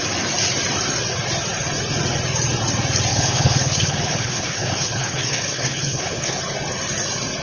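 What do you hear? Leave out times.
Heavy rain falling steadily on a wet street, a constant hiss.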